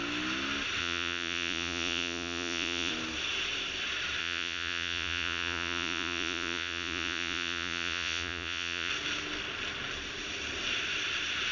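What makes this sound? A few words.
motorcycle engine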